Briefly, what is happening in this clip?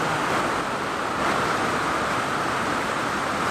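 Waterfall water pouring down a rock face close to the microphone: a steady, unbroken rush of water noise.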